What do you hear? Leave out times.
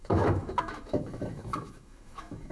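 Cast-iron exhaust manifold knocking and clinking against metal as it is worked down into a 1958 Buick's engine bay from the top.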